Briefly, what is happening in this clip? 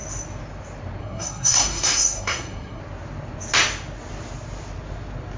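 A cat pawing a feather toy on a hard floor.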